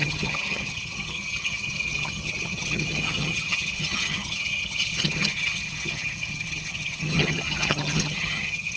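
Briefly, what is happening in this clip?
A stream of water pouring from a boat's through-hull outlet and splashing onto the water surface, close to the microphone, with a steady high whine throughout.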